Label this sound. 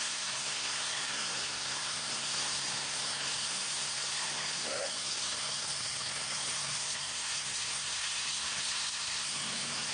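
engine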